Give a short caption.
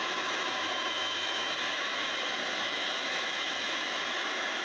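Boeing 777 turbofan engines running at low taxi power as the airliner rolls along the taxiway after landing.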